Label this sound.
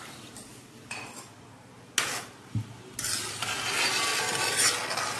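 ladle stirring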